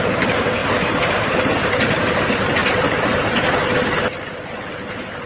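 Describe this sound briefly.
Tube well pipe discharging a heavy stream of water into a brick tank: a steady rushing splash, with an engine running underneath as a steady hum.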